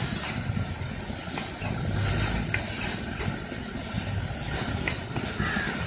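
Chopped onions and curry leaves sizzling in hot oil in an iron kadai as a spatula stirs them, with a few sharp clicks of the spatula against the pan over a low, uneven rumble.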